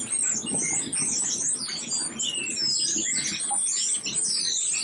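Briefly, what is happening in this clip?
Small songbirds chirping.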